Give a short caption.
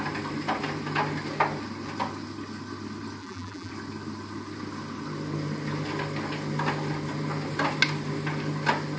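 Front-loading washing machine tumbling a load of backpacks in water: the drum motor hums as it turns, with splashing and frequent clicks and knocks from the load.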